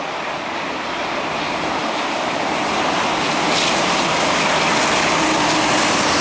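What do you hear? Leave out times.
A Class 47 diesel locomotive hauling a train of Pullman coaches passes at speed.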